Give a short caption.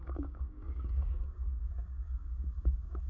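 Water sloshing and splashing around a camera held at the water's surface, with a constant low rumble of water against the housing and scattered small knocks.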